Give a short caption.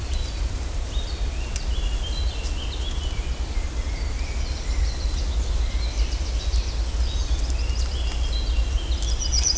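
Woodland birds singing.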